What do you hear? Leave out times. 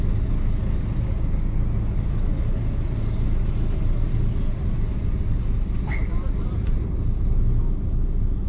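Volvo semi-truck's diesel engine running at low revs as the loaded-off tractor-trailer pulls away slowly, a steady low rumble.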